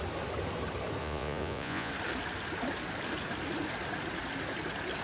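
Small forest stream running over mossy rocks, a steady trickle and gurgle of shallow water, its tone shifting slightly about one and a half seconds in and again near the end.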